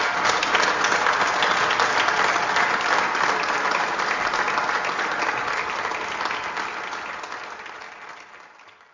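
Audience applauding, building quickly at the start and fading out toward the end.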